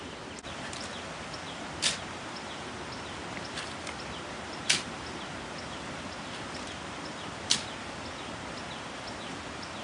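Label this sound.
tapping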